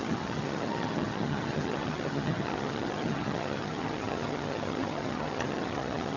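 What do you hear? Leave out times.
Fast-flowing river rushing through a narrow gorge: a steady, even wash of water noise.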